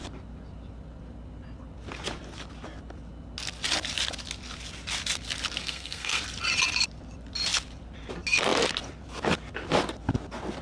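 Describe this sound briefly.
Unboxing a 3D printer: a cardboard shipping box being opened, its contents pulled from foam packing, with plastic wrapping crinkling and packaging tearing in irregular bursts of rustling and sharp clicks.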